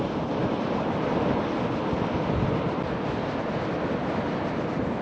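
Ocean surf breaking on a beach, a steady rushing wash of waves, with wind buffeting the microphone.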